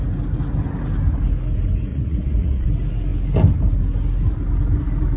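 Motorboat engine running with a steady low rumble, and a single sharp knock just before three and a half seconds in.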